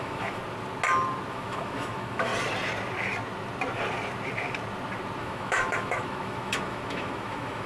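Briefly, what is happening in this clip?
Scattered metal clinks and scrapes of cooking utensils and a pot cover on a flat-top griddle. A few of the clinks ring briefly, and there is steady background noise underneath.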